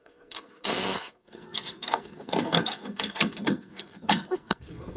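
A Milwaukee cordless power tool runs in a short burst about a second in, spinning a nut off the exhaust downpipe flange. It is followed by scattered light metallic clicks and knocks as the loosened nut, tools and pry bar work against the flange.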